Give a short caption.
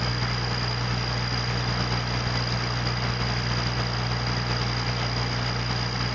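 Heavy engines of a hot in-place asphalt recycling machine running steadily at a constant speed, a deep even drone with a thin steady high whine above it.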